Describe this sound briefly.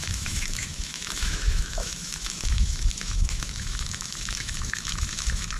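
Hot wood campfire crackling, with sharp pops scattered through it.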